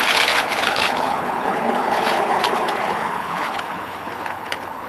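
Rustling and crackling handling noise, loudest at the start and fading away, with a few sharp clicks.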